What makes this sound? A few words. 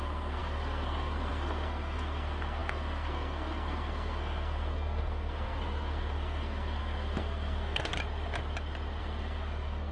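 truck engine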